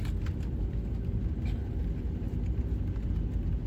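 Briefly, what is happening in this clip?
Cabin noise of an Airbus A320neo landing, heard from inside at a window seat: a steady low rumble of airflow and engines on short final.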